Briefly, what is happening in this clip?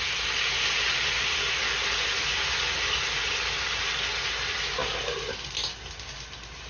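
Pork-wrapped eggplant rolls frying in a pan, a steady sizzle of hot oil.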